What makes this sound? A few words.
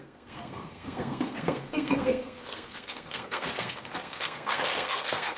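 balloon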